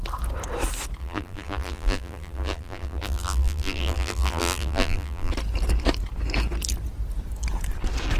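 Close-miked biting and chewing of bakery breads: a run of crisp crunches as the crusts break, with softer chewing between them, over a steady low hum.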